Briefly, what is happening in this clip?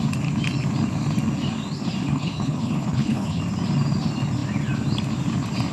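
Repeated short high chirps over a steady low rumble of background noise.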